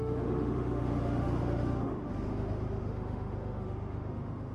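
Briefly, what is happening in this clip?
Tractor engine working hard while the tractor is stuck in deep mud, its rear wheel spinning and churning.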